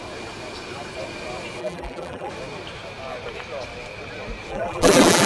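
Murmur of an outdoor crowd of voices at a distance, with a faint steady high whine under it. About five seconds in, a sudden loud burst of hissing noise cuts in and lasts about half a second.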